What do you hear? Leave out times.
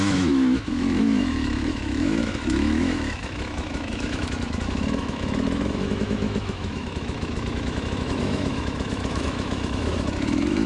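A motor vehicle engine, loud and close, revving up and down over and over.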